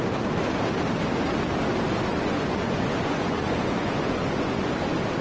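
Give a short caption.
A steady rushing noise like static, with its weight in the lower middle, that starts abruptly and slowly fades away.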